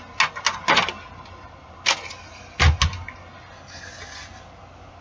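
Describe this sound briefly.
Crinkling and sharp clicks from an aluminium foil tray as a hand lifts and moves pieces of a baked pork bone on it.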